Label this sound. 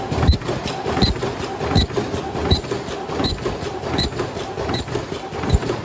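mask machine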